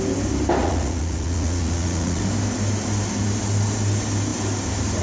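A steady low hum of workshop background noise, with one short knock a little under a second in.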